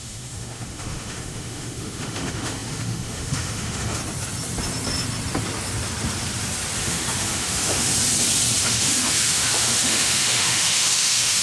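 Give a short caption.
SY-class steam locomotive and coal train passing close.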